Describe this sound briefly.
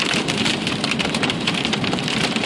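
Heavy rain pelting a car's windshield and roof, heard from inside the car as a steady, dense patter of drops with a low rumble underneath.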